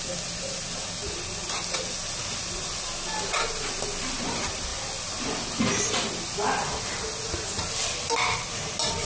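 Onion-tomato masala sizzling steadily in a stainless steel pressure cooker pot, with a few sharp scrapes and knocks of a steel spatula against the pot, coming more often in the second half as the masala is stirred.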